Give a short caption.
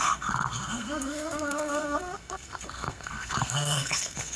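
Pug play-growling and snorting while it wrestles with a hand and mouths at it, in short irregular huffs and snuffles.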